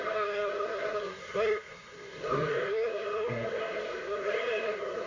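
Chime whistle of steam locomotive No. 40 on the Georgetown Loop Railroad, a chord of several steady tones. It sounds one long blast that ends about a second in, a brief toot, then a second long blast from about two and a half seconds in that runs almost to the end.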